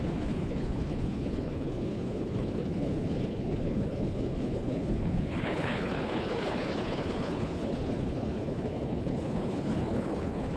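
Pacific Ocean surf breaking on a sandy beach: a steady rush of waves, with a louder hiss of breaking water from about five seconds in that lasts some four seconds.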